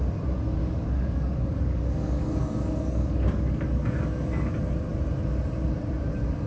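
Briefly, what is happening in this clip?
Diesel engine and hydraulics of a John Deere 75 P-Tier mid-size excavator running steadily under load as it digs and dumps soil.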